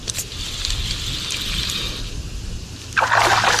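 A hooked white bass splashing at the water's surface beside the boat, a loud rough splashing that starts near the end, over a steady low rumble of moving water and handling noise.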